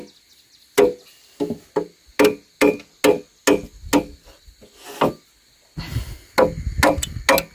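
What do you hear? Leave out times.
Machete chopping into green bamboo poles to cut notches in their ends.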